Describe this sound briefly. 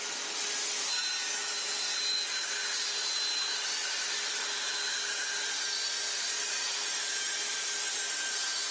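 CNC band saw for cutting curved chair legs, running with a steady hiss of machine noise and a constant whine.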